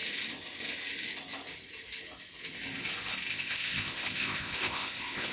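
Toy train running faintly: a steady high hiss with a few light mechanical clicks about a half to two and a half seconds in.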